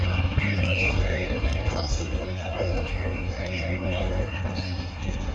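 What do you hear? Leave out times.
Small birds chirping and tweeting, short rising and falling calls scattered through, over a steady low rumble.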